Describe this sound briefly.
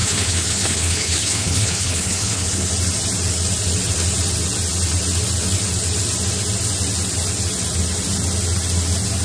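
Thin slices of marinated beef sizzling steadily in a hot frying pan, over a steady low hum.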